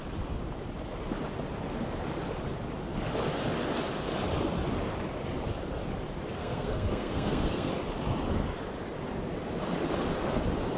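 Small waves washing and foaming at the waterline, with wind buffeting the microphone; the level swells and ebbs with the wash.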